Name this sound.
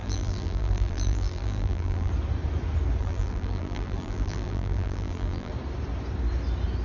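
ambience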